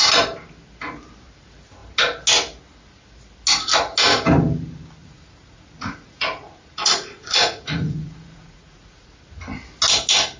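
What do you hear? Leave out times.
Combination wrench turning the nuts that hold a swivel caster's steel mounting plate: irregular runs of short metallic clicks and clinks with brief pauses between them.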